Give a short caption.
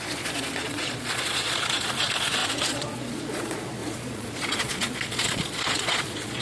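Dry fallen leaves and forest litter rustling and crinkling under a hand as it brushes them aside around a small porcino.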